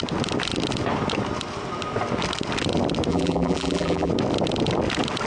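Wind buffeting the microphone of a camera carried on a moving bicycle, a loud steady rush, with many small clicks and rattles throughout.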